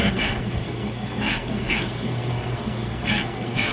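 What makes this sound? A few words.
fabric rubbing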